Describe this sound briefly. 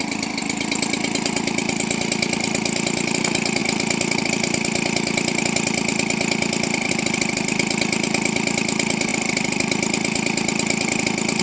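Weedeater Featherlite 17cc two-stroke engine, converted for radio-control aircraft use, idling steadily.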